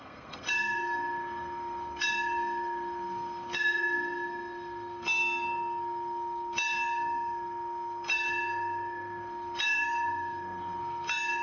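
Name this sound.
level crossing bell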